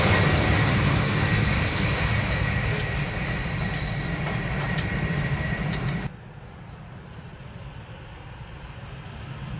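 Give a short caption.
An E5-series Shinkansen passes close at speed with a loud rush and rumble and rapid wheel clicks, fading as it goes away.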